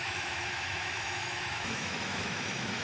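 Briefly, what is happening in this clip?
A-10 Thunderbolt II's twin TF34 turbofan engines running with a steady whine.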